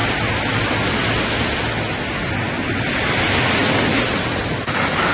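Sea waves and wind buffeting the microphone: a steady rushing noise that swells about three and a half seconds in.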